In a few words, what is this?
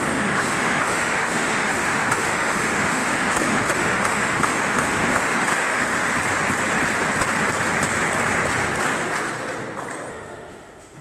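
applause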